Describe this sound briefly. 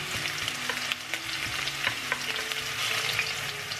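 Sliced onion and chopped garlic sizzling in hot oil in an enamel frying pan, a steady hiss broken by frequent clicks and scrapes of a spatula stirring and of food being tipped in.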